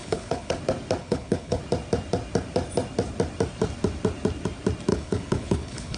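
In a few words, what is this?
tapping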